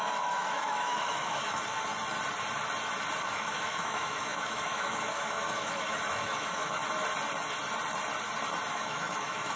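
Large conference-hall audience applauding steadily, fading out near the end. It is heard through a television's speaker.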